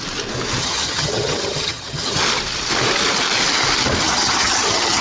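Dry leaf litter rustling and crunching under footsteps while a long dead branch is dragged through it down a slope, with a few small snaps of twigs; louder in the second half.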